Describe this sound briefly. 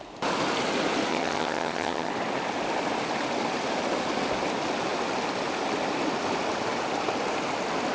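A small, rocky mountain creek rushing over stones in a shallow riffle: a steady, even sound of running water.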